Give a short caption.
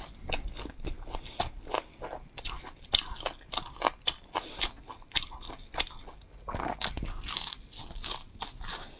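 Crispy deep-fried battered enoki mushrooms being bitten and chewed close to the microphone: dense, rapid crunches without pause.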